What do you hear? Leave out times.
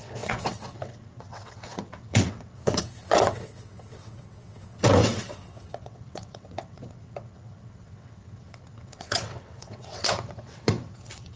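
Clear hard-plastic trading card cases being handled, picked up and set down on a mat: a handful of short clicks and knocks.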